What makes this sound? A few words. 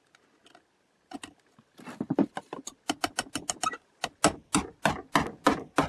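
hammer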